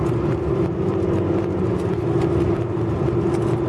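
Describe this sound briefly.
A vehicle running at a steady speed: a constant hum over heavy low road rumble that holds even throughout.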